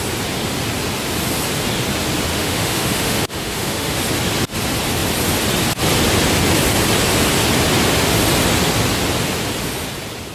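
A steady, even rushing noise, broken by three brief dropouts and fading out at the end.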